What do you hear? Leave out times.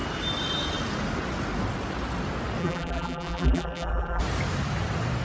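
Steady road traffic noise: cars and other vehicles idling and moving past, with a low engine rumble.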